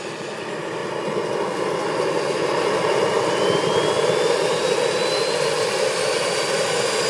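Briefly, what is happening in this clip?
Turbine engine of a large-scale RC Lama helicopter starting up.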